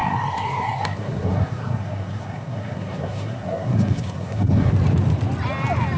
This is the sound of the shetland sheep at the Voe Show in Shetland. Like most of Shetland, this is a treeless region, so there is a lot of wind. Although this makes for a blowy recording, it also means that you can hear rosette ribbons won by different sheep fluttering in the breeze! The sheep are all in pens, and are grouped together as rams, ewes, and lambs. There are three main prizes in each category. Shetland sheep are the backbone of the Shetland wool industry, and - judging by the beautifully stacked and very desirable fleeces just a small distance away in the wool tent - most of the animals in this recording will have their fleeces counted amongst the Shetland wool clip.
Shetland Islands, UK